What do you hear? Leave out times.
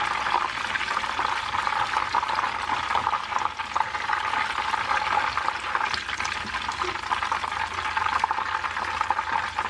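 Battered chicken pieces deep-frying in hot oil in a frying pan: a dense, steady sizzle and crackle.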